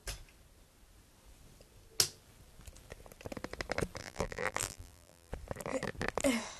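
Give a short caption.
Handling noise from a phone being pushed into a mini tripod's phone mount.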